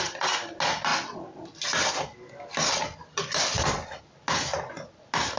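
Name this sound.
whisk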